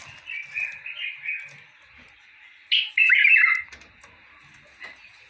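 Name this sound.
bulbul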